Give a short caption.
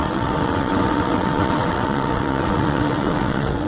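Inside a city-to-city bus cruising on a highway: steady engine drone and road noise.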